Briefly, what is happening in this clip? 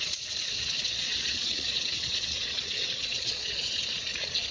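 Battered banana pieces frying in hot oil in a small pan over a wood fire: a steady sizzling hiss with scattered pops and crackles.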